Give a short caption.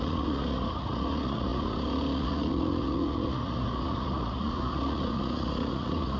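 Off-road dirt bike engine running continuously, its pitch rising and falling over and over with the throttle during a hare scramble ride.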